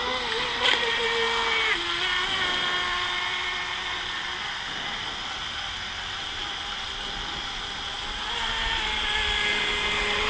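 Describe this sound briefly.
Electric motor of an RC speedboat whining steadily as the boat runs laps on a 2S LiPo at about 60% throttle.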